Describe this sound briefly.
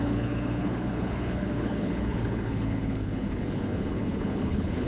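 Van engine and road noise heard from inside the cab while driving slowly, a steady low hum.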